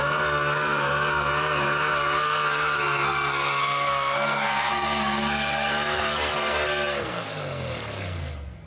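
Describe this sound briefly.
Pickup truck engine held at full throttle while pulling a weight sled.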